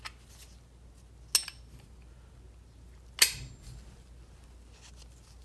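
Two sharp metallic clinks about two seconds apart, with a fainter tick before them, as a flat metal wrench is fitted to and knocks against the metal body and screen screw of a PMC AP-3 spray foam gun.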